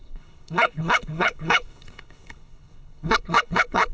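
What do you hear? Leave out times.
Canada goose honks.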